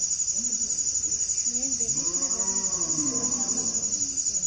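Crickets chirping in a steady, fast, even pulse. About two seconds in, a low, drawn-out voice-like call rises and falls in the background for about two seconds.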